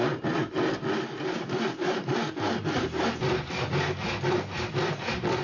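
Hand saw cutting through a piece of hard, stained wood in quick, even back-and-forth strokes; the speaker guesses the wood is oak and says it takes a while to cut.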